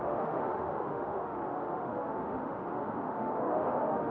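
Snowfall ambience: a steady, muffled rushing noise that swells a little near the end.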